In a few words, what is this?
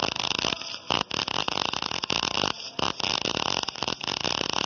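welder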